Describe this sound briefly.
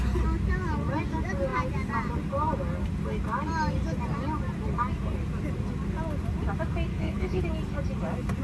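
Steady low drone of a parked airliner's cabin.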